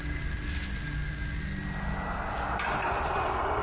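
A low, steady rumbling drone, with a rushing hiss that swells in about halfway through and grows louder toward the end.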